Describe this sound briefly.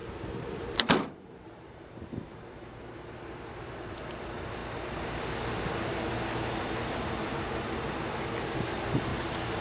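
Clicks and metal knocks of a utility truck's side compartment door being handled.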